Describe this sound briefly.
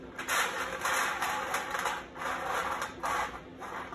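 Steel chain links clinking and scraping on a steel sheet as the chain is worked into shape.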